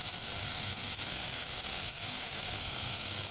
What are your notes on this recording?
sound of roasted beetroots taken out of the oven